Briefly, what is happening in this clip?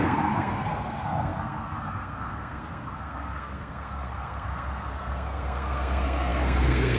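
Road traffic on an adjacent road.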